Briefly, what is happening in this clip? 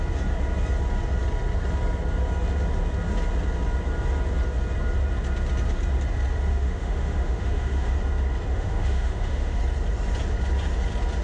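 Freight cars and a CN diesel switching locomotive rolling slowly over a level crossing.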